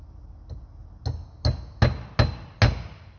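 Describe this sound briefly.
Hammer blows on a steel truck door hinge held in a bench vise, driving a new bushing into the hinge.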